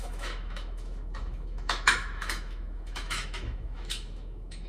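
Light clicks and taps of a switch cover plate and its screws being handled and set down, about half a dozen, the sharpest about two seconds in.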